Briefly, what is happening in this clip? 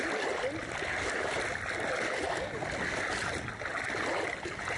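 Small waves lapping and splashing at the water's edge close to the microphone, a continuous uneven slosh.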